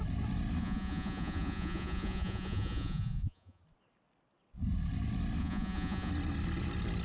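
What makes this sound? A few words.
tiger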